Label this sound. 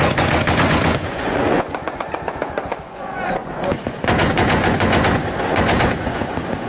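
gunfire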